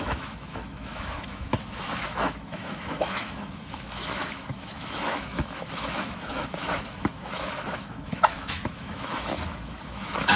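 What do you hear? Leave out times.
Hands rubbing and squeezing wet, salted cassava leaves against a plastic basin in repeated uneven strokes.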